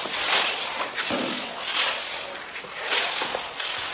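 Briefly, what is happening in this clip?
Hand spatula scraping and spreading wood-dust joint filler across herringbone parquet to close the gaps between the boards.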